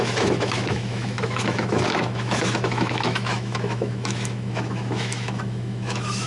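Damp cloth rubbing over a Xerox Phaser 6180's transfer belt, with irregular plastic clicks and rattles as the belt unit is handled and turned, busiest in the first three seconds. A steady low hum runs underneath.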